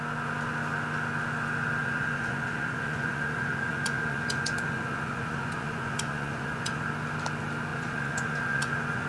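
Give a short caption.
Small water-circulation pump running steadily, pushing water through tubing into the tank: an even hum with a higher whine on top.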